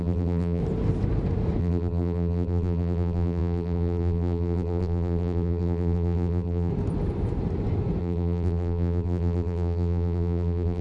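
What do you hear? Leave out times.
Cabin noise of an Airbus A320-216 on its landing roll, heard from a window seat over the wing: a loud, steady rumble of the engines and the wheels on the runway, with a steady hum drifting slowly lower in pitch as the jet slows.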